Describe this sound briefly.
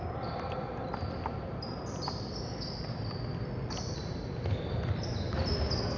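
Basketball game sounds in a large arena: a ball bouncing on a hardwood court amid players' sneakers squeaking.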